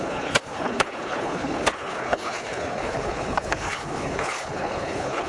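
Large heavy knife chopping fish into pieces on a cutting board: sharp chops at irregular intervals, about seven in all, mostly in the first half, over a steady background din.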